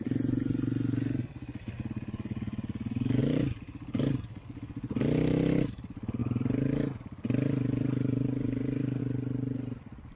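KTM 500 EXC's single-cylinder four-stroke engine running as the bike is walked through a shallow river, with two rising throttle blips about three and five seconds in.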